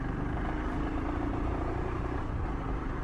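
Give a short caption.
Motorcycle engine running steadily while riding at road speed, with wind and tyre noise on the handlebar-mounted microphone.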